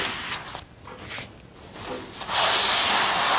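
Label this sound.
rubbing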